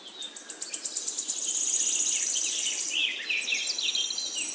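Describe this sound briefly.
Songbirds singing.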